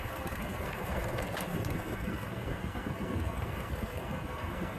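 Car driving slowly, heard from inside the cabin: a steady, rough low rumble of engine and tyres, with two short clicks about one and a half seconds in.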